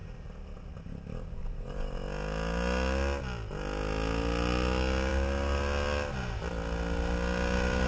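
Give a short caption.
Triumph Thruxton 900's air-cooled parallel twin, carbureted, through a D&D 2-into-1 exhaust, under way.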